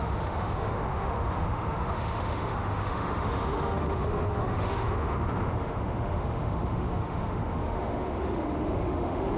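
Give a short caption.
Road traffic: vehicles running past.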